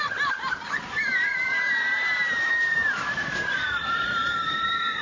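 Roller coaster train running with a rushing rumble, and a long high-pitched squeal from about a second in that holds for several seconds.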